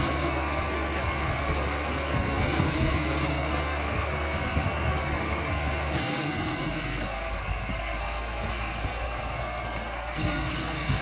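Caterpillar 140K motor grader's six-cylinder diesel engine running as it grades a dirt road, getting slowly quieter as the machine moves away.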